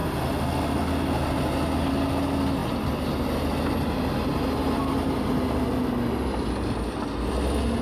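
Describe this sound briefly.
Heavy earthmoving machine's diesel engine running under load, its revs rising and falling.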